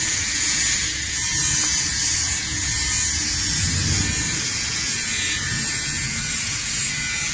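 MicroTouch Solo cordless trimmer running steadily as it is worked over a beard, a high-pitched whir. It is failing to take the hairs.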